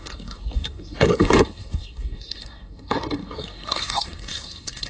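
Water splashing as a small toy car drops into a plastic tub of water, loudest about a second in, with a few smaller splashes after.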